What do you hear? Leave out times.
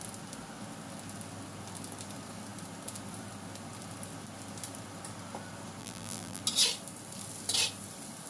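Fried rice with shrimp sizzling in a steel wok under a steady hiss.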